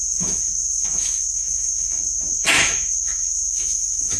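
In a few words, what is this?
inverter switch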